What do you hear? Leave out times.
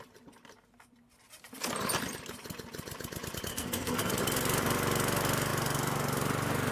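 Walk-behind lawn mower engine starting: a few clicks and short rustling attempts.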